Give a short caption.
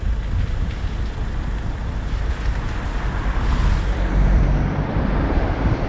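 Road traffic on a wet road.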